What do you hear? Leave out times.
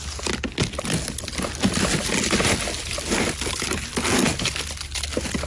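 Footsteps crunching and rustling through dry leaf litter on the forest floor, irregular and ongoing.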